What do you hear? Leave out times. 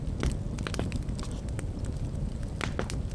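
Wood campfire crackling, with irregular sharp pops scattered through.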